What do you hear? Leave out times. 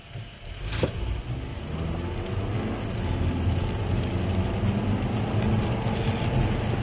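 Car driving on a wet road, heard from inside the cabin: a steady low engine and road rumble with tyre hiss.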